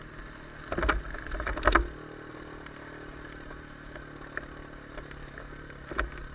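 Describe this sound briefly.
Off-road vehicle engine running along a gravel track.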